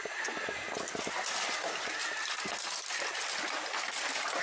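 Outdoor field ambience: many irregular small clicks and light rustling over a faint steady hiss.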